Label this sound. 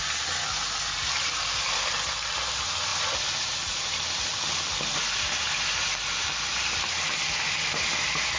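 frying food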